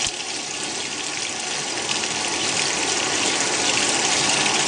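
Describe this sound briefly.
Haier top-load washing machine filling, with water gushing steadily from the inlet onto a tub of towels.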